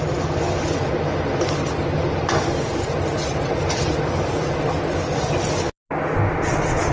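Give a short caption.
Spatula stirring and scraping steadily across the bottom of a steel kadhai of melting, foaming butter as it cooks down to ghee. The stirring is kept up without pause because butter sticks to a steel pan.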